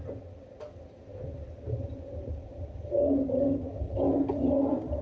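Amur tigers fighting: low growling rumbles, then loud snarling roars from about three seconds in as one tiger rears up and swipes at the other.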